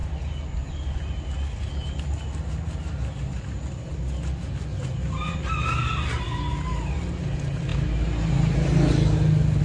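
A rooster crows once about five seconds in: a drawn-out call of about two seconds that falls at the end. A steady low rumble runs beneath it.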